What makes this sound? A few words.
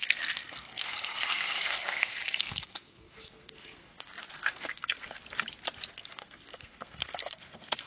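water splashing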